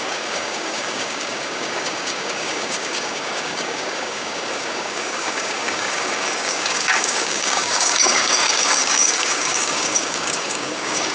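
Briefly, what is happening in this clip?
Baitcasting reel being worked.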